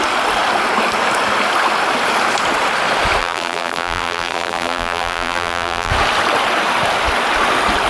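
Steady rushing of a flowing stream, with a few faint clicks.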